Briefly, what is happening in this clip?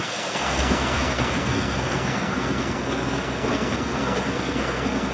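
Bass boat's outboard engine running with water rushing along the hull as the boat slows and settles off plane.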